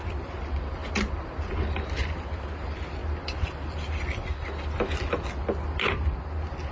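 Knife clicking and scraping on a plastic cutting board as a fish fillet is skinned, with a few sharp knocks about half a second in and near the end, over a steady low hum.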